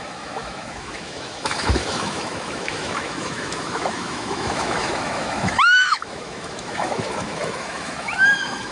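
Wading and splashing through a shallow mountain stream over steady rushing water. About five and a half seconds in, a dog gives one loud, high whine that rises and falls, and a fainter one follows near the end.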